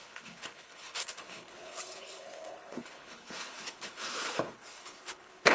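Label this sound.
wood panels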